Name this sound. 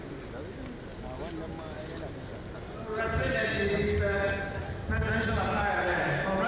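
crowd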